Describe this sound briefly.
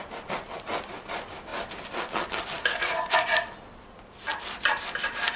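Serrated bread knife sawing through a crusty loaf of French bread on a wooden cutting board, in quick back-and-forth strokes. The strokes come in several bouts, one per slice, with short pauses between.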